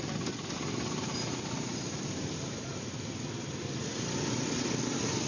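Motorcycle engine running at low speed amid surrounding motorcycle traffic in a jam: a steady low drone with no sudden events.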